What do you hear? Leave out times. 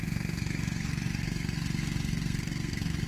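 Small engine running steadily at a constant speed, driving the water pump that feeds the hose used to wash freshly dug galangal.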